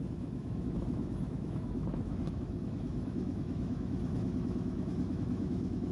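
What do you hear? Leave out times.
City bus heard from inside, its diesel engine and drivetrain running with a steady drone and rattle.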